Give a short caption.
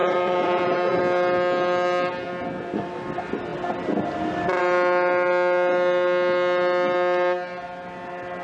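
Several ship and boat horns sounding together in long, overlapping blasts, a welcome salute to the arriving training ship.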